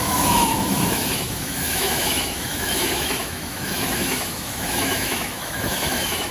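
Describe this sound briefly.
SBB locomotive-hauled passenger train running past along the platform.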